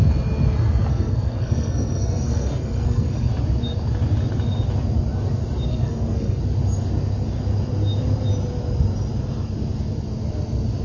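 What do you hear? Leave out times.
Steady low rumble of a moving vehicle and wind noise on the microphone.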